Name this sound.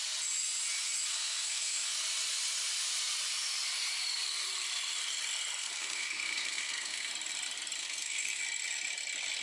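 angle grinder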